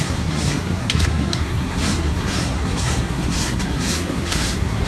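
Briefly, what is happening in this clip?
Hands handling and rubbing the plastic parts of an HP LaserJet P3015 fuser assembly.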